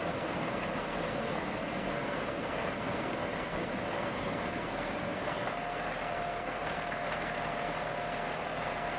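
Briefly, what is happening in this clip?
Cummins ISX inline-six diesel engine in a Peterbilt 386 idling steadily.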